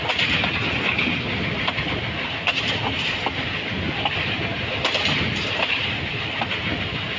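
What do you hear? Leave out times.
Locomotive 2919 running along the track, a steady rumble and clatter of wheels on rails heard from the cab. Late on.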